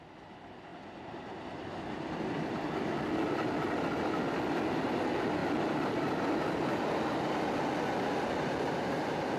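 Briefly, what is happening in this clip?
A freight train of open hopper wagons runs past on the track, its wheels rumbling and clattering on the rails.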